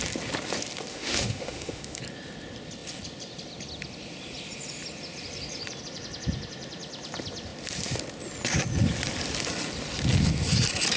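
Footsteps and rustling through matted dry grass, in scattered bursts that come thicker near the end, over quiet outdoor background.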